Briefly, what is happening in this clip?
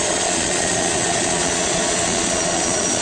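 De Havilland Canada Twin Otter floatplane's PT6A turboprop engines running at low taxi power, a loud steady drone with a high turbine whine that drifts slowly up and down in pitch.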